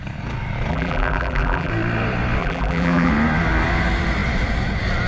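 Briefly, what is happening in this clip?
Motocross bike engine heard from on board, revving up and down as the rider works the throttle around the track.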